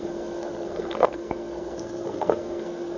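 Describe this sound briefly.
Close-miked eating sounds.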